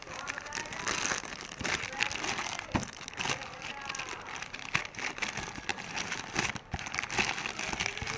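Plastic courier mailer bag crinkling and rustling as it is cut and pulled open by hand, with frequent sharp crackles and clicks.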